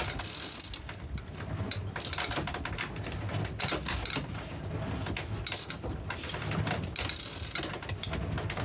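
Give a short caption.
Sailboat sheet winch ratcheting in irregular runs of clicks as the jib sheet is worked on it, with a steady low rumble underneath.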